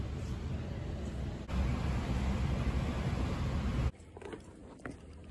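Passenger train sounds cut together: a train running along the platform with a steady whine, then a loud steady rumble from aboard the moving train. Nearly four seconds in, the rumble cuts off suddenly into quieter platform noise with a few light knocks.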